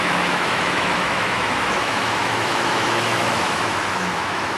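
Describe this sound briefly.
Motor vehicle engine running with traffic noise.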